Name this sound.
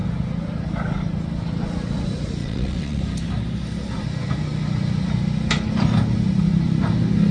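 excavator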